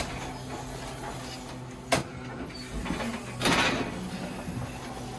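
Forklift at work setting down a pallet: a steady motor hum, a sharp knock about two seconds in, and a longer clatter a little later.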